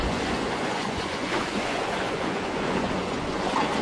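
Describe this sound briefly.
Sea water sloshing and splashing around a sea kayak's hull and against rocks, rising and falling in slow surges, with wind noise on the microphone.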